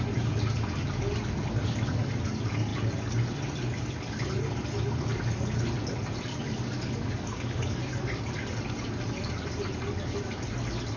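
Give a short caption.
Air-driven sponge filter bubbling steadily in a small tub pond, with a continuous trickle and splash of water at the surface.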